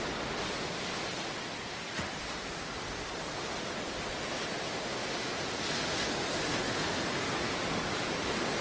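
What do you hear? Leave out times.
Steady rushing noise, like an ambient sea-and-wind soundscape.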